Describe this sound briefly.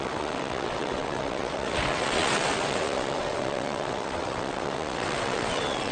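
Ocean surf: a dense, rushing wash of breaking waves.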